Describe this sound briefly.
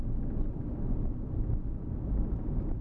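Cabin noise of a car driving along: a steady low rumble.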